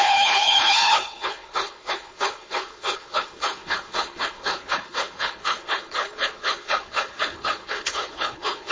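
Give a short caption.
Sound decoder of a Gauge 1 model of a Prussian T3 steam tank locomotive, playing through the model's speaker.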